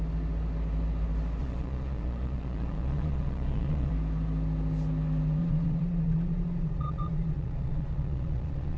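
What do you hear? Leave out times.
The diesel engine of a 1-ton refrigerated box truck running steadily, with low road rumble, heard from inside the cab.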